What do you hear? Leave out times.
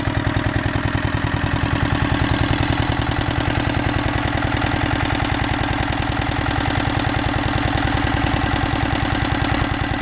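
Petter PAZ1 single-cylinder air-cooled diesel engine running steadily on its own, an even rapid diesel beat that holds constant throughout.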